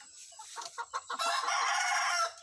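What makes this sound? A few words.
rooster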